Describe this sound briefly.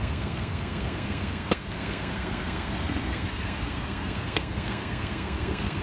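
Steady city street noise with wind rumbling on a handheld phone microphone during a walk outdoors.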